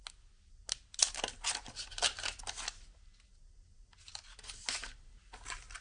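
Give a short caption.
Paper packaging of hotel toiletries rustling and crinkling in short, irregular bursts as the items are handled.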